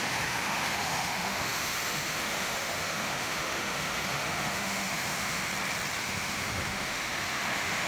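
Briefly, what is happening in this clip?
Industrial vacuum suction line drawing air and roof gravel through the hose, a steady rushing noise that holds at the same level throughout.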